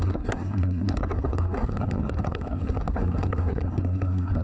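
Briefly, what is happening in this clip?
Mountain bike riding down a dirt singletrack, heard through a camera mounted on the bike: a steady low rush of wind and rolling noise, with constant rattling and sharp clicks as the bike goes over the trail.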